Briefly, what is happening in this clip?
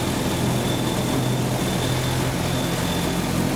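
Model T Ford railcar's engine running steadily as the railcar moves slowly along the track.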